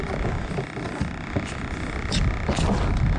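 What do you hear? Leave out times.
Scattered knocks and clunks of a fishing rod and gear bumping against a plastic sit-on-top fishing kayak as the angler shifts about on the deck, over a low rumble of wind on the microphone.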